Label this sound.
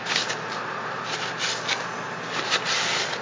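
paper wiping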